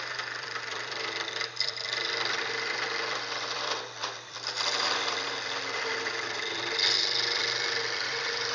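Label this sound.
wood lathe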